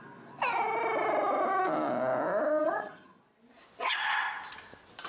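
An English bulldog howls in one long drawn-out call that starts high, sags in pitch and wavers before breaking off. After a short gap, a bulldog puppy gives a short sharp bark at its own reflection in a mirror, and another one right at the end.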